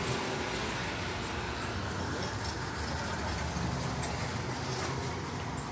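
Road traffic: a motor vehicle's engine running with a steady low rumble.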